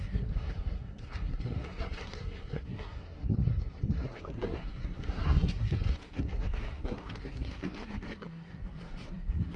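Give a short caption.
Hands splashing and swishing in shallow river water beside a kayak as muddy hands are rinsed, in irregular bursts, with wind buffeting the microphone.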